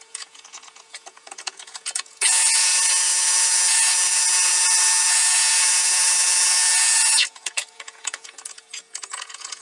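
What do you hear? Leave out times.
Bench drill press boring holes in plywood with a Forstner bit.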